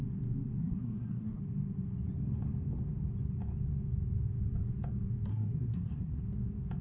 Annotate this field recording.
Recording of support cable for an electricity pylon during high winds with foliage rubbing against the cable